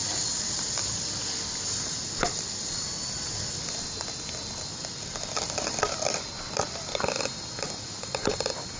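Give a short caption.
Distant radio-controlled Bell 206 scale helicopter giving a thin, steady high whine.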